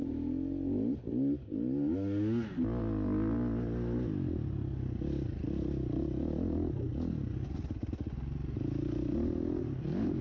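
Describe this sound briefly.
KTM enduro motorcycle engine revving, its pitch rising and falling again and again as the throttle opens and closes along a tight dirt trail, with knocks and clatter from the bike over rough ground.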